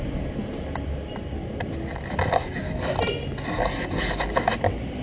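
Inline skate wheels rolling over a concrete sidewalk, a steady low rumble with sharp clicks as they cross the pavement joints. A few brief, higher-pitched voices come through in the middle.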